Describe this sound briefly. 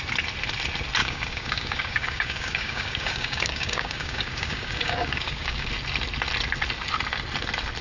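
A char-cloth tin (a small metal Vaseline container with a hole in its lid) heating in the campfire, hissing steadily as wood gas vents and burns from the hole.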